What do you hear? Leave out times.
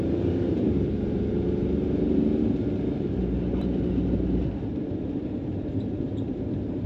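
Street traffic.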